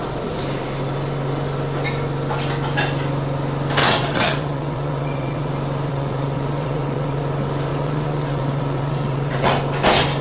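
Diesel bus engine idling with a steady low drone, heard from inside the bus while it stands still. Two pairs of short hisses cut in about three and a half seconds in and again about nine and a half seconds in.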